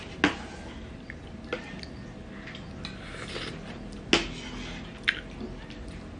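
A spoon clicking and scraping against a ceramic bowl while someone eats, with soft eating sounds in between. There are a handful of sharp clicks, the loudest under half a second in and again about four seconds in.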